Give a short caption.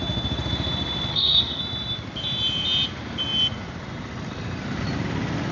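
Street traffic of motorcycles, scooters and auto-rickshaws running past, with a steady engine rumble.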